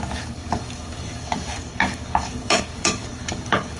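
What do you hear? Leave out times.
Wooden spatula knocking and scraping against a non-stick frying pan while stirring mushrooms in a butter sauce.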